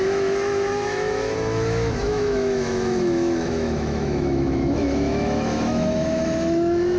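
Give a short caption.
Late Model stock car's V8 engine heard from inside the cockpit at racing speed.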